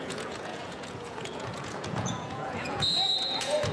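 Basketballs bouncing on a hardwood gym floor among crowd chatter, then a short, shrill referee's whistle blast about three seconds in, the loudest sound, stopping play for a call.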